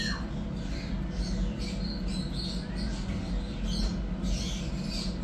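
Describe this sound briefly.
Kittens mewing: a few short mews falling in pitch among scattered high squeaks, over a steady low hum.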